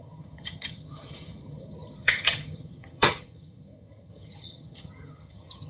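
Sharp taps and clicks against a stainless steel mixing bowl as eggs are cracked into it: a quick pair of clicks a little before halfway, then one louder knock, with smaller ticks around them.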